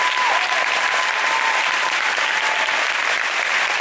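Audience applauding steadily, with a faint held tone over it for the first few seconds.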